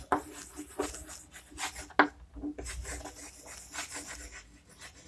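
Chalk writing on a blackboard: short scratchy strokes as letters are written out, with a couple of sharper taps where the chalk strikes the board.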